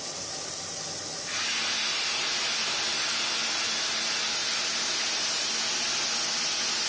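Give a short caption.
Multiblade block cutter's large diamond-segment circular saw blade running through a granite block under water-cooling spray: a steady grinding hiss with motor noise.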